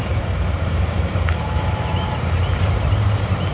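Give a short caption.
SUV towing an open car trailer driving slowly up, its engine and tyres giving a steady low rumble.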